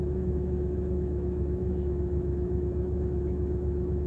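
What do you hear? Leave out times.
Car engine idling, heard from inside the cabin as a steady low hum with one constant drone.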